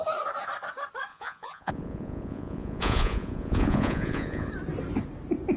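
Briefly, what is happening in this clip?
A run of short sliding cries.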